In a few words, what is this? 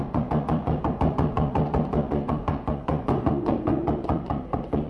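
kitchen utensil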